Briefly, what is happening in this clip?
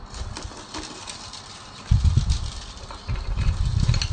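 Thin bamboo strips clicking and rustling as they are woven by hand into the base of a bamboo fish creel.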